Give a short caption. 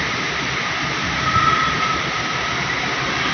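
Outdoor ambience above a busy residential pool: a steady hum of background noise with faint, distant voices.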